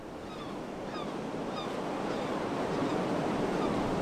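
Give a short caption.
Sea surf breaking on the shore with wind.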